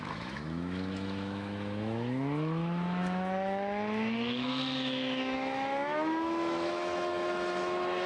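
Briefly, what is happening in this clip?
Light STOL taildragger's piston engine and propeller going to full power for a takeoff run.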